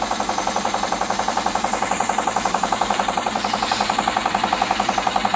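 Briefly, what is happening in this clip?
Whole-body vibration plate exercise machine running, with a steady rapid buzzing rattle while a macaque sits on its platform.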